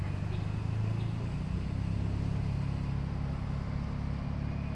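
An engine idling steadily, with a faint high, steady whine above it.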